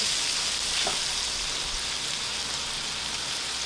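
Onion, mushrooms and wood ear fungus sizzling steadily in hot oil in a wok, with a few light clicks from the plastic stirring spoon.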